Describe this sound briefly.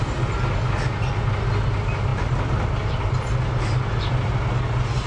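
Small crawler bulldozer's diesel engine running steadily under load as it pushes dirt, with occasional clanks from its tracks.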